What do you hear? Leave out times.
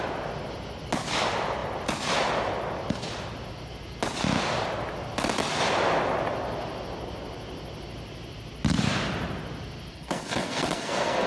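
Aerial fireworks going off: sharp bangs of launches and bursts in quick, irregular succession over a crackle.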